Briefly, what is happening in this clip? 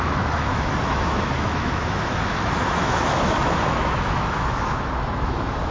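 Car driving in city traffic: a steady low road and engine rumble.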